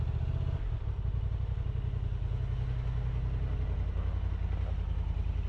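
Honda Transalp 750's parallel-twin engine running at idle and low speed, its note changing about half a second in.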